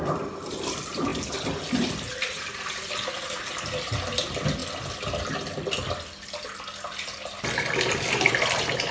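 Bath tap running into a plastic jug as it fills. About seven and a half seconds in, water is poured from the jug over a dog's back and splashes into the bathwater.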